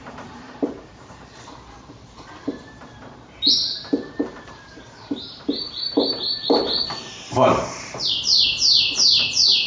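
Felt-tip marker writing on a whiteboard, with faint taps and strokes. Over it come high, short chirping notes: a lone one about three and a half seconds in, a quick run of equal notes about five and a half seconds in, and a louder run of falling notes near the end.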